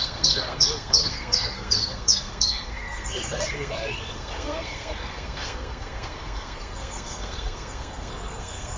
TP Rauenberg - Sunday park ambience
place revisited on a spring Sunday afternoon. Birds, city hum, promenaders. Nothing special happens.
(Sony PCM D50, DPA4060)